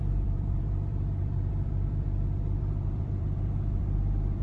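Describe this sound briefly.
Semi truck's diesel engine droning steadily inside the cab while cruising at about 35 mph, with road noise underneath.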